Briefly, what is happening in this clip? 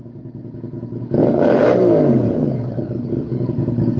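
Honda VTR1000's V-twin engine through a Lextek XP10 aftermarket silencer, revved from a low idle.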